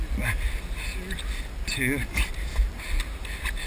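A voice quietly counting "three, two" over a low rumble, with a few light knocks.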